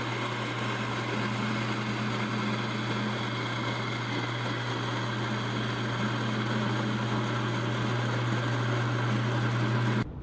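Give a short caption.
Metal-cutting bandsaw running with a steady hum while its blade slowly cuts through a thin-wall steel tube clamped in an angled fixture.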